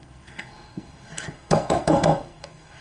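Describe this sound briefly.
Wire balloon whisk beating eggs into flour in a clay bowl.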